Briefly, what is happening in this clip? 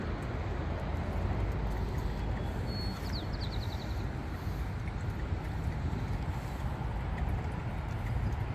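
Steady low outdoor rumble of background noise.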